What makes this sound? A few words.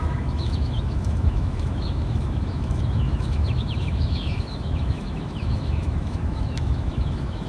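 birds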